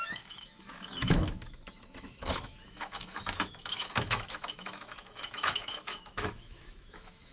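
Wooden door creaking open with a squealing hinge, then a heavy thud about a second in, followed by scattered clicks and knocks of its metal lever handle and latch.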